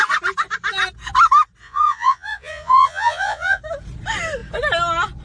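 High-pitched laughter: a fast run of short rising-and-falling giggles, breaking off for a moment about one and a half seconds in, with a longer wavering squeal near the end.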